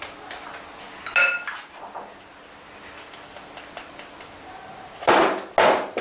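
Metal cake tin handled on a countertop: a few light taps, a single ringing metallic clink, then near the end the batter-filled tin knocked down on the counter three times, about every half second, to settle the batter.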